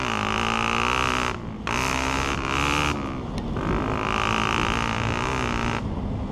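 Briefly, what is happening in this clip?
Enduro motorcycle engine being ridden hard, its revs rising and falling again and again, heard close up from a helmet-mounted camera.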